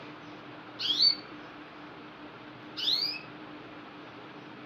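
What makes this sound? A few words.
canary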